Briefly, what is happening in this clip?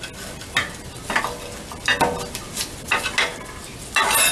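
Metal clinks and clicks of a hand wrench working the steel bolts of a bolted plate on a wood boiler.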